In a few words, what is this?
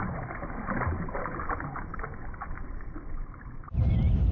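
boat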